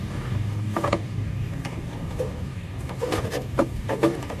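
Plastic drain pipe fittings knocking and scraping as they are handled and pushed together: a knock about a second in, then a quick run of clicks and knocks toward the end.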